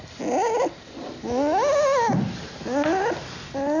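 Four-week-old German shepherd puppy whining in four separate high cries, each rising and then falling in pitch, the second the longest.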